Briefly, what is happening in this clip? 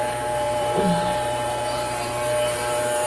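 Corded electric hair clippers running with a steady buzz while trimming the front of a hairline.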